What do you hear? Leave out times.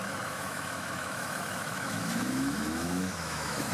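An engine idles steadily.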